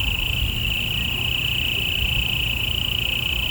桃米里, 埔里鎮 Puli Township - Insects sounds
Insects sounds
Zoom H2n MS+XY